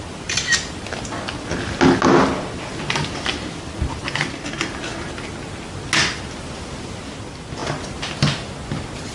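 Scattered clicks and knocks of a plastic toy casing and its parts being handled on a workbench, the sharpest about two seconds in and another about six seconds in.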